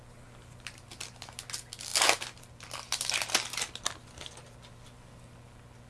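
Foil wrapper of a Digimon Card Game BT07 booster pack crinkling and crackling in the hands as it is handled and the cards are taken out, in a string of small rustles with the loudest just past two seconds in. The rustling stops about four and a half seconds in.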